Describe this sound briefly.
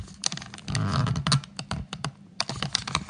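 Irregular clicks, taps and dull knocks of a phone being handled and picked up off a tabletop, with some rubbing in between.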